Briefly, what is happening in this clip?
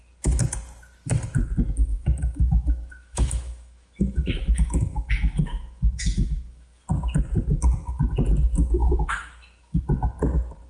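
Computer keyboard typing in quick bursts of keystrokes separated by short pauses.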